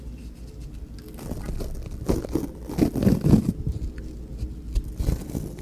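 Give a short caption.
Close-miked ASMR sounds.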